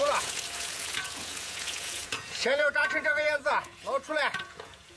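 Ginger, scallion, peppercorns and fennel seeds frying in hot rapeseed oil in a wok, a steady sizzle, with a metal ladle stirring and now and then clinking on the pan. The spices are being fried to flavour the oil for chili oil.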